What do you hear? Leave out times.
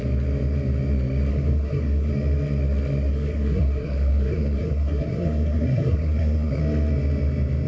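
Parrot AR.Drone 2.0 quadcopter's four motors and propellers running in flight, a loud steady hum heard from on board, its pitch shifting slightly as the drone manoeuvres.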